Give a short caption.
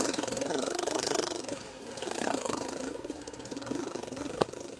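Dirt bike engine running at low speed, its revs rising and falling as the rider works over rocky ground.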